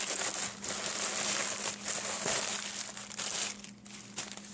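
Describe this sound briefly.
Plastic mailer bag and foam packing wrap crinkling and rustling as a package is pulled out and handled.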